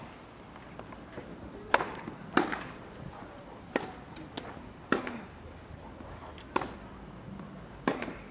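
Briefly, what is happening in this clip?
Tennis ball being struck back and forth by rackets in a rally, with its bounces on the court.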